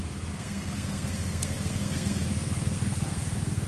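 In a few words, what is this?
vehicle engine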